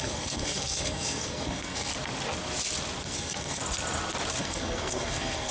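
Leaves and brush rustling in gusty wind, with scattered light crackles and sharp ticks.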